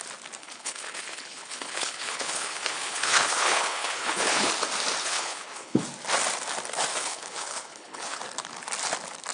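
A large sheet of foil radiant-barrier reflective film crinkling and rustling as it is shaken out, spread over a frame and smoothed by hand. The crinkling is loudest through the middle of the stretch.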